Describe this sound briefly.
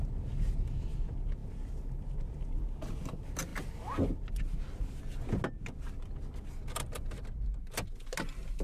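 Car driving on a forest road, heard from inside the cabin: a steady low rumble of engine and tyres.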